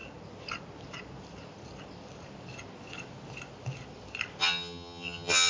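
Metal spoon stirring a potato and pea filling in a glass bowl: soft clicks about twice a second as it works through the mixture, then two louder clinks of the spoon against the glass near the end.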